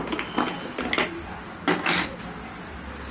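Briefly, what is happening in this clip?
Metal parts of a disassembled motorcycle cylinder head clinking and knocking as they are handled, in several short clusters of sharp clinks.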